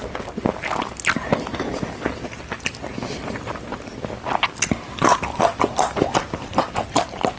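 Close-miked eating sounds: a mouthful of rice, spicy beef lung and raw long bean chewed, soft and wet at first. From about four and a half seconds in come loud, crisp crunches, several a second, as the raw long bean is bitten and chewed.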